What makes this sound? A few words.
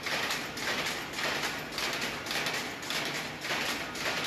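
power loom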